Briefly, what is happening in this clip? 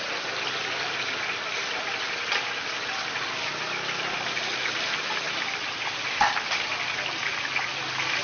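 Hot oil in a wok sizzling and crackling steadily as oyster fritters and chive rolls deep-fry, with a few sharp clinks of metal utensils.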